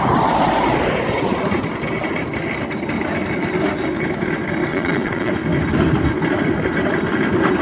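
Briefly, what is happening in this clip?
Aveling & Porter steam road roller approaching and passing close by, its steam engine running and its steel rolls rumbling on the tarmac, growing steadily louder.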